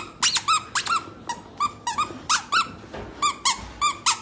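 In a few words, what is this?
squeaky toy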